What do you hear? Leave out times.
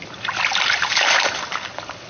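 Hands splashing and sloshing in shallow muddy stream water while groping for fish.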